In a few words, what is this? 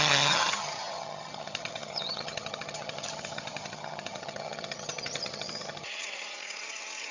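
chainsaw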